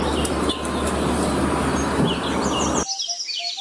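Hino dump truck's diesel engine running as the truck moves, a steady low rumble with birds chirping over it. About three seconds in the engine sound cuts off suddenly, leaving the chirping and a few short tones.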